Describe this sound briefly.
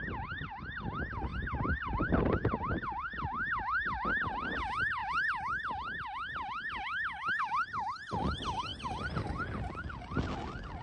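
Emergency vehicle sirens.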